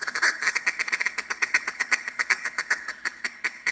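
Duck call blown in a basic feed call: a fast, even chatter of short quacking notes, about ten a second. This is the call used to imitate ducks feeding.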